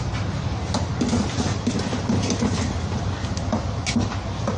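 Rice paddle stirring cooked rice in an electric rice cooker's inner pot: soft irregular scrapes and knocks of the paddle against the pot, a few a second, sharpest about two seconds in and near the end.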